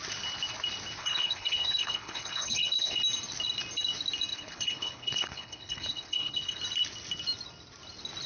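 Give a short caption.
Small bells on hunting dogs' collars jingling on and off as beagles work through scrub.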